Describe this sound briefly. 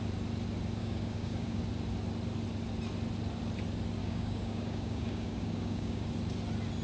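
A steady low motor hum that holds one pitch without change.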